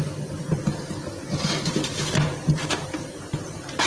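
A few light clicks and knocks as the blender jar and its lid are handled, then about four seconds in the countertop blender's motor switches on with a sudden loud, even whir, blending a yogurt, gram-flour and water batter.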